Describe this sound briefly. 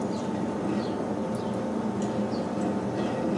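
Thin stream of tap water running steadily into a sink basin, with scattered faint short high chirps over it.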